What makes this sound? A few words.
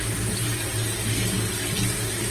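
water tap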